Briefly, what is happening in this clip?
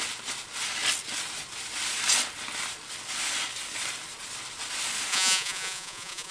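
Soapy, foam-laden sponges squeezed and scrubbed by gloved hands, giving soft, irregular wet squelches and crackling foam.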